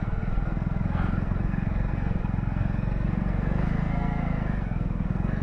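Motorcycle engine running steadily as the bike is ridden, a fast even beat; its note shifts slightly about three and a half seconds in.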